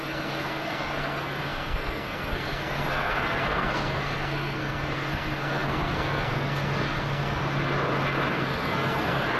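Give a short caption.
Jet airliner engines as a twin-jet climbs away after takeoff.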